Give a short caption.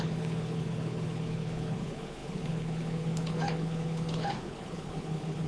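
Drive motors of a portable CNC plasma cutting machine moving the carriage and gantry through a test program, a steady hum that stops and restarts between moves, over a constant higher tone. A few sharp clicks are heard along the way.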